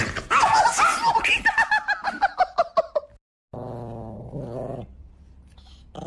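A chihuahua snarling and yapping rapidly for about three seconds, the yaps falling in pitch. Then, after a brief break, it growls low and steadily in two stretches.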